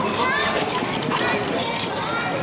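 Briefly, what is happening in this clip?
Background voices of children and adults chattering and calling out, over the light clatter of a toddler's balance bike wheels rolling across stone paving.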